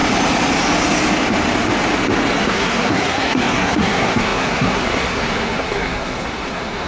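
Construction-site machinery: a heavy engine running steadily, with a series of sharp knocks about one and a half to four and a half seconds in, the noise slowly fading toward the end.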